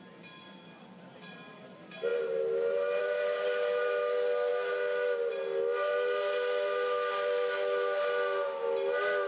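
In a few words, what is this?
steam locomotive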